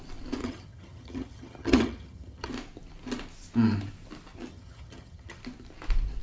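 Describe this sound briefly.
People chewing honey cashews: irregular soft crunches of chewing.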